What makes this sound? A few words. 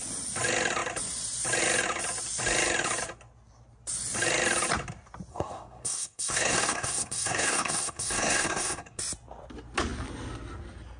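paint sprayer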